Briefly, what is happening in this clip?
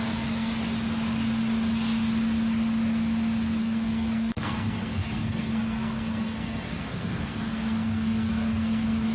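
Walk-behind auto floor scrubber running: a steady motor hum with one constant low tone and a rushing hiss.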